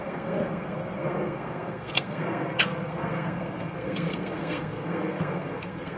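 Steel shovels digging into soil, with a few sharp scrapes and knocks, the loudest about two and a half seconds in, over a steady low mechanical hum.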